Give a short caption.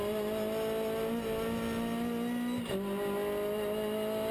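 Renault Clio Cup race car's four-cylinder engine under full throttle, heard from inside the cockpit.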